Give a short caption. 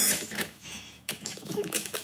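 Cordless driver running in four short bursts, backing out the screws that hold the control box onto a BMW ABS pump.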